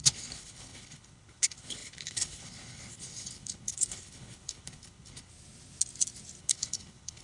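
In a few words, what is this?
gun parts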